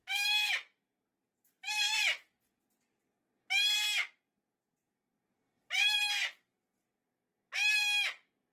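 Salmon-crested (Moluccan) cockatoo screaming: about seven harsh, pitched calls, each around half a second long, one every second or two. The calls are a screaming fit of displeasure.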